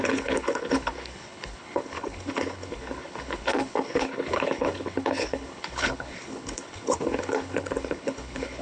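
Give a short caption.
Handling noise from a smartphone and a magnifier lamp on its clamp stand being adjusted by hand.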